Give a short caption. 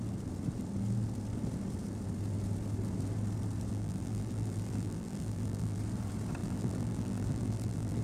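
Car driving on a wet road, heard from inside the cabin: a steady low engine hum under an even hiss of tyres and wind.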